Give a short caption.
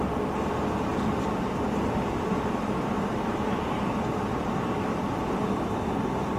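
Steady road noise of a car driving, heard from inside the cabin: engine hum and tyres on pavement.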